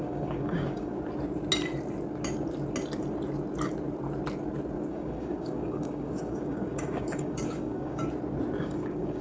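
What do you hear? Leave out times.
Metal fork clicking and scraping against a ceramic plate while eating, in scattered faint clinks over a steady low hum.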